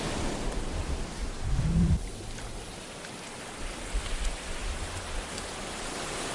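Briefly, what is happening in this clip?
Ocean surf and wind noise.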